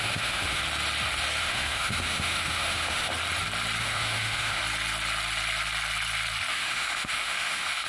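Curry leaves and whole spices sizzling and spluttering in hot oil in a kadai, a dense steady frying hiss: the tempering stage of the dish.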